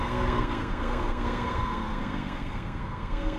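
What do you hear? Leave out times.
Dirt bike engine revving as it is ridden, its pitch rising and falling again and again, over a steady low rumble.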